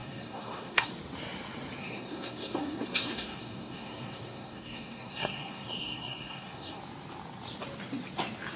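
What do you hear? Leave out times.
A steady, high-pitched insect chorus that holds unbroken throughout.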